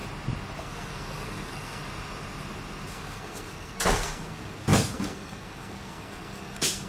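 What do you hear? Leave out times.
Packing tape being picked at and ripped off a cardboard box seal.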